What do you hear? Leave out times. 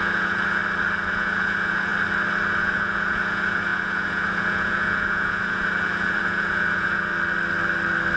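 Powered parachute's engine and propeller running steadily at cruise power, a loud drone with a strong high whine.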